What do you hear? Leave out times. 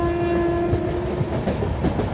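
WAG5A electric locomotive's two-tone horn sounding from a coach behind it.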